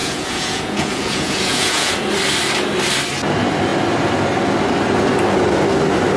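Canister vacuum cleaner running steadily. In the first half the crevice tool sucks along the skirting board with a bright hiss; about halfway through the hiss drops away and a duller steady hum remains as the floor brush works over the rug.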